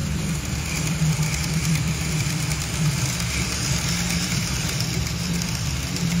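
N-gauge model electric train running along its track: a steady low motor hum under a hiss of wheels on rail. The hiss grows louder from about half a second in until about four seconds in, as the train passes close.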